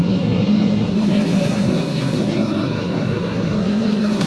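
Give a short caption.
Jet boat's engine running under way.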